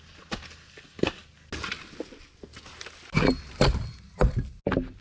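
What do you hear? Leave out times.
Knocks and thuds of heavy timber being handled and set in place around a wooden post: scattered single knocks with one sharp crack.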